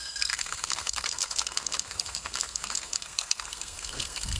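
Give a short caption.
Aerosol spray-paint can spraying onto a cinder-block wall.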